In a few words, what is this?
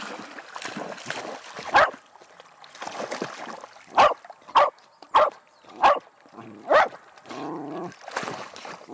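dog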